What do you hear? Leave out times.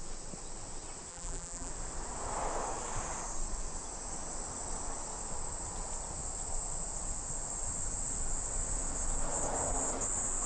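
Insects chirring in a steady high-pitched drone.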